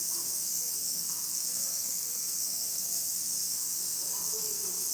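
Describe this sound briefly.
Cicadas singing in a steady chorus, a loud high-pitched hiss with no pause. Faint voices murmur underneath.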